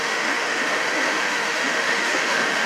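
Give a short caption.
Loaded covered hopper cars of a freight train rolling past steadily: continuous wheel-on-rail rumble with clickety-clack from the wheels over the rail joints and a steady high-pitched wheel squeal.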